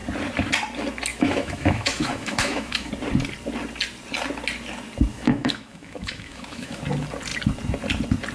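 Close-up mouth sounds of eating crispy roast pig's head: wet chewing and crunching with many small clicks, and one louder knock about five seconds in.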